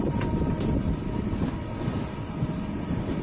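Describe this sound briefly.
Running sound of an express train at speed, heard from the coach.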